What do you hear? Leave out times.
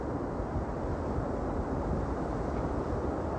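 Steady wind buffeting the microphone, a continuous low rumble and rush with no distinct events.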